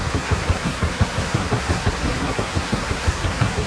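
Paddle steamer Waverley under way: her paddle wheels and three-cylinder triple-expansion steam engine give a low, rapid rhythmic thumping of about five or six beats a second, over a steady hiss of wash and air.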